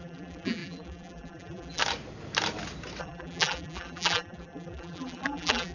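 Camera shutters clicking about five times at irregular intervals, starting about two seconds in, as photos are taken of a posed certificate presentation.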